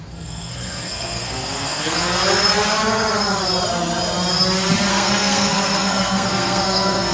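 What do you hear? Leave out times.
Small quadcopter drone's electric motors and propellers spinning up for takeoff.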